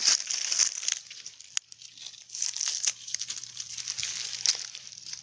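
Footsteps crunching through dry fallen mango leaves, an irregular crackling rustle with sharp clicks.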